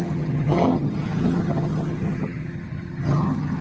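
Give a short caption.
Dodge Challenger Scat Pack's 6.4-litre HEMI V8 idling and blipped up in quick revs, two pairs of blips, each falling back to idle. It runs through an exhaust with Vibrant bottle resonators in place of the mid mufflers, the rear mufflers deleted, and quad tips.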